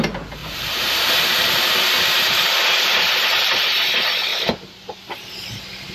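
A click, then the steady hiss of an aerosol spray can being sprayed for about four seconds, stopping abruptly.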